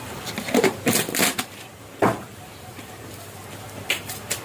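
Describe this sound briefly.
A few sharp clicks and knocks.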